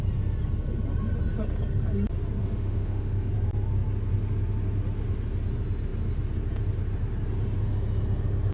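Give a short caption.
Car engine idling, heard from inside the cabin as a steady low rumble.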